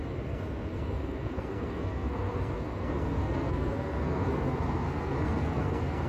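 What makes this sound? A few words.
train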